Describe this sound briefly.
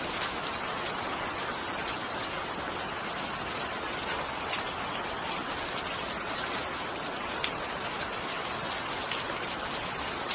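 Steady rain falling, with individual drops ticking sharply here and there over the even hiss.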